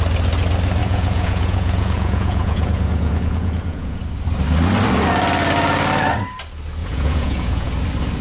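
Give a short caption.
Supercharged engine of a Chevrolet tow truck driving and accelerating.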